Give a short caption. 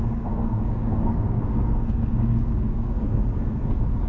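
Steady road noise of a car driving at freeway speed: a continuous low rumble of tyres and engine with a faint steady hum.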